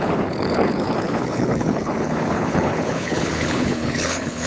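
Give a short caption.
Old farm tractor's engine running hard.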